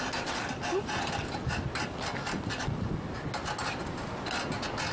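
Climbing footsteps and metal gear: irregular clinks, scrapes and low thumps, as a climber steps across a ladder over a crevasse.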